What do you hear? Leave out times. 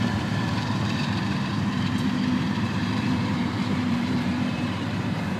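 Several BNSF diesel-electric locomotives pulling a freight train past at close range: the low, steady engine hum grows louder as the locomotives approach, peaks as they go by, and eases slightly as the rail cars roll past.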